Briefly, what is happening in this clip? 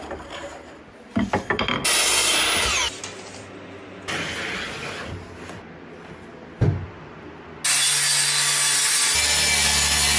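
A string of short woodworking power-tool sounds that start and stop abruptly, including a wood lathe spinning while a gouge cuts a wooden spindle and a circular saw cutting through plywood, with knocks in between.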